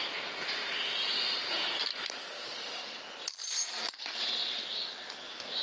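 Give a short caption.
Sharp cracks of a .22 PCP air rifle firing over a steady background hiss.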